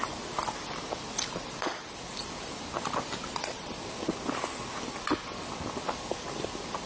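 Close-miked wet mouth sounds of someone chewing soft cream-frosted sponge cake: irregular smacking clicks, a few of them sharper, with a knife scooping frosting off the cake.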